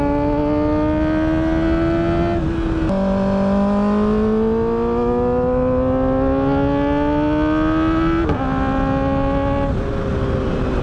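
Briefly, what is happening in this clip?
Kawasaki ZX-4RR's 399 cc inline-four engine under way, its note climbing steadily as it pulls through each gear and dropping abruptly at each of several gear changes. A rushing noise from riding runs underneath.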